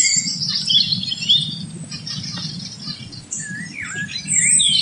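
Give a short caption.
Several songbirds singing at once over a low steady hum.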